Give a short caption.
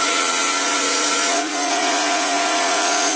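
Pégas Precision Scroll Saw running with a steady hum and its blade sawing through a wooden board, cutting the outer contour of fretwork letters, with occasional sharp ticks.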